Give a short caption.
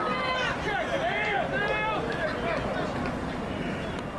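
Several voices shouting and calling across a lacrosse field during play, overlapping one another.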